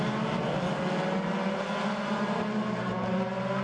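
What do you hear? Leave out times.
Several Dallara Formula 3 single-seaters' four-cylinder racing engines accelerating hard together out of a chicane. Overlapping engine notes keep rising in pitch and dropping back at each upshift.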